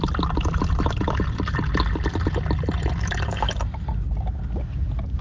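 Water pattering and trickling, a dense run of small splashes that thins out about two thirds of the way through, over a steady low rumble.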